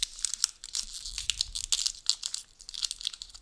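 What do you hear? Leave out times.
Foil wrapper of a Pokémon card booster pack being torn open and crumpled by hand: a dense run of sharp crackles and rustles.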